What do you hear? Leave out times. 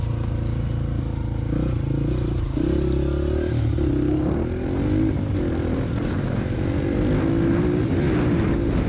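Dirt bike engine running under way, its revs rising and falling repeatedly as it is ridden along a rough trail.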